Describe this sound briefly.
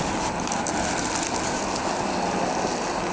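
Blizzard wind blowing steadily, with gusts buffeting the microphone in a low, uneven rumble.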